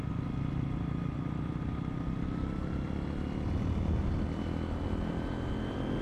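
Motorcycle engine running steadily while riding at road speed, with road and rushing-air noise; it gets a little louder about three and a half seconds in.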